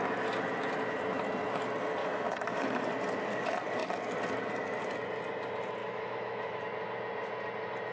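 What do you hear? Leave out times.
O-gauge model train cars rolling past on three-rail track.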